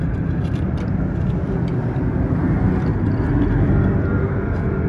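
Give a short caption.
Steady low rumble and hum at a street-stall deep-frying station, with a few light clicks of metal tongs against the wire draining rack as fried oyster balls are lifted out of the oil.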